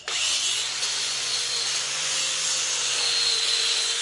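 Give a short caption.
Angle grinder running on a welded square-tube steel frame in two long runs, its pitch wavering as it bears on the metal and falling away as it spins down after each, with sharp metal knocks in between.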